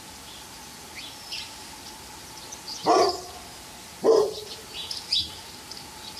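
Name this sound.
barking animal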